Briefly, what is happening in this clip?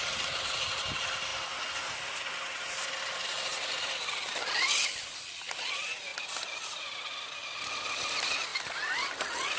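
Toy RC rock crawler's electric drive motors and gearing whining as it drives, the pitch rising and falling with the throttle.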